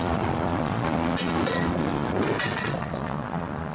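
Steady low vehicle engine rumble in a truck yard, with a few brief sharp knocks about one and a half and two and a half seconds in.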